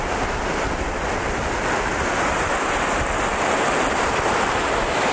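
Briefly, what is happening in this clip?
Small surf waves breaking and washing up the shallow beach, a steady rush of water, with wind buffeting the microphone.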